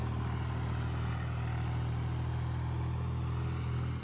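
Swaraj 735 FE tractor's diesel engine running steadily and loudly close by while it pulls a sowing implement across tilled soil.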